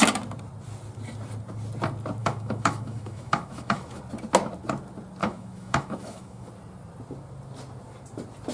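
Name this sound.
intake manifold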